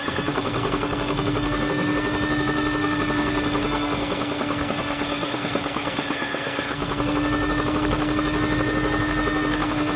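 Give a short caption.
A LEGO flathead poppet-valve vacuum engine running fast on a vacuum cleaner's suction, its pistons and valves making a rapid, steady clatter.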